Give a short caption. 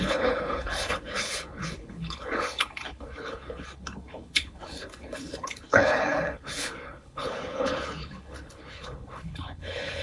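A person chewing food close to the microphone, with many small wet mouth clicks, and a few short stretches of quiet speech.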